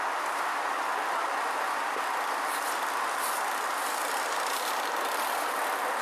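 Mountain bike passing close on a dirt forest trail covered in dry leaves: a gritty rustle of tyres on leaves in the middle, over a steady rushing background noise.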